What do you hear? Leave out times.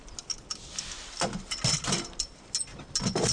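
Metal scrap clinking, rattling and knocking as it is handled, with scattered sharp clicks and light metallic ringing.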